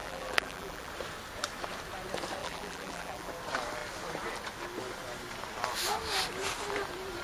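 Background chatter of people talking at a distance, with no clear words, over a steady hiss of outdoor noise. A single sharp click comes about half a second in.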